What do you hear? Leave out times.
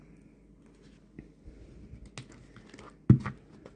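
Tarot cards being handled on a cloth-covered table: faint sliding and small clicks of card stock.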